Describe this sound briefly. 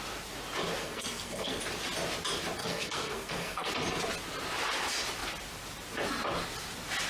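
Hydraulic strut spring compressor being worked by hand.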